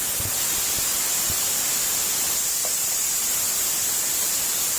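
Chicken strips with onion, garlic and ginger sizzling in hot oil in a pot, a steady loud hiss, while a wooden spoon stirs them. Three soft knocks within the first two seconds.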